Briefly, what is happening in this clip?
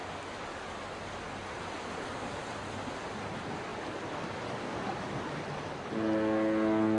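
Ocean surf washing in a steady, even hiss.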